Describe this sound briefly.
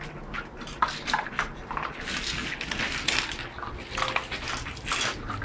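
Chocolate Labrador puppies eating dry kibble together from a stainless steel bowl, with irregular crunching and clicking of kibble and teeth against the metal.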